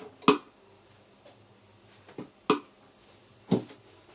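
Control-panel buttons on a Casio CTK-541 keyboard being pressed: a few short, sharp plastic clicks, the loudest about half a second in and three more in the second half, as the keyboard is switched off.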